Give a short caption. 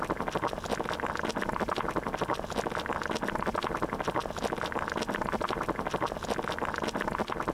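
Water boiling in a pot: a steady, dense bubbling that goes on without a break.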